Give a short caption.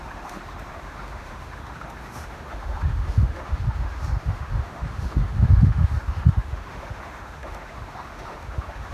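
Shallow river flowing over stones, a steady rushing babble.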